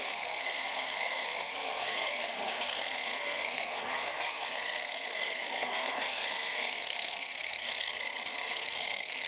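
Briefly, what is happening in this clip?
Radio-controlled Nissan Skyline drift car's motor and gears whining steadily while it drifts around on a tile floor, the pitch rising and falling a little with the throttle.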